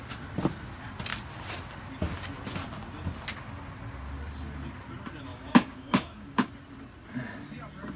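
Hands handling a car's windshield washer nozzle on the hood: a few faint clicks and taps, then three sharper clicks about five and a half seconds in. The nozzle sprays poorly and is being checked.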